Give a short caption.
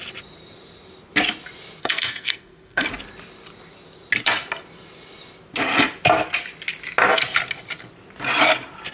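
Die-cast and plastic toy cars clicking and knocking as they are picked up and set down one by one.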